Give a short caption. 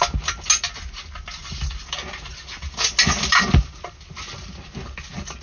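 Plastic petri dishes of agar and a scalpel being handled: irregular clicks, taps and knocks.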